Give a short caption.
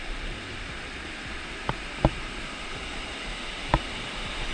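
Steady rush of flowing river water, with scattered light clicks and taps over it.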